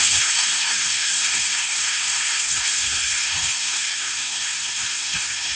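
Profile Racing Elite MTB rear hub freewheeling as the spun rear wheel coasts: the freehub pawls' engagement makes a loud, fast ratcheting buzz. It starts suddenly, and its pitch wavers and slowly drops.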